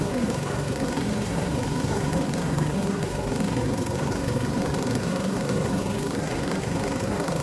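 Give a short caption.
Riding lawn mower's engine running steadily while cutting tall, overgrown grass.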